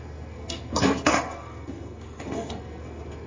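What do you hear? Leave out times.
Stainless steel ladle clinking and scraping against a stainless steel pot of payasam, about five metallic knocks.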